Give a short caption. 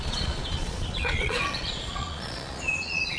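Songbirds singing in woodland, many short high chirps and whistles.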